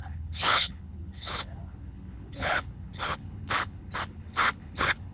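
Aerosol throttle body cleaner sprayed through its straw tube in quick hissing squirts, about eight of them, one every half second or so, after a longer squirt that ends just as it begins. The spray is cleaning old oil and grime out of a removed Ford F-150 throttle body.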